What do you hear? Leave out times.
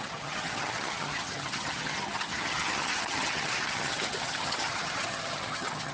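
Small bay waves washing onto a shelly beach, with wind on the microphone and footsteps crunching on shells and gravel.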